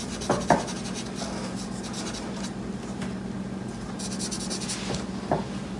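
Felt-tip marker rubbing on paper in small strokes, colouring in dots, faint and scratchy, with a brighter run of strokes about three and a half seconds in. A faint steady low hum lies underneath.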